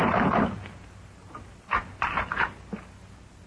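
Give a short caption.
Knocking on a wooden door by hand.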